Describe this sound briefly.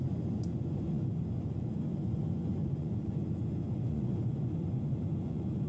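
Steady jet cabin noise inside a Boeing 777-300ER in flight, heard beside the wing: the even low rush of its GE90-115B turbofan and the airflow over the fuselage.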